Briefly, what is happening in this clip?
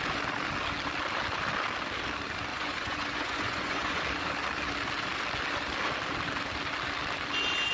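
Bajaj Pulsar NS125's 125 cc single-cylinder engine running hard at a steady high pitch, held wide open during a top-speed run, under heavy wind rush on the microphone.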